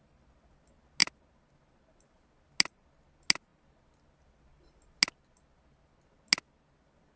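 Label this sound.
computer mouse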